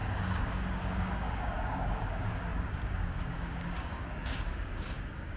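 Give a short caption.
Street traffic.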